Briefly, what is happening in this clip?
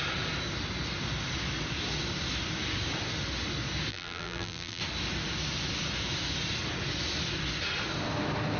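2000 W fiber laser cutting a spiral pattern through stainless steel sheet: a steady hiss of the assist-gas jet, broken by about eight short sharp pops at uneven intervals.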